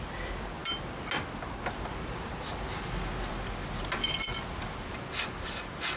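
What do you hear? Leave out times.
Fixed cup of a cup-and-cone bottom bracket being unscrewed from the frame's threaded shell: two sharp metal clicks.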